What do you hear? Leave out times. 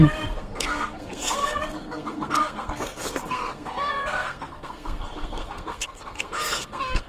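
Close-up eating sounds: wet chewing, lip smacks and clicks of someone eating puri dipped in curry by hand. Chickens cluck in short calls throughout, behind the eating.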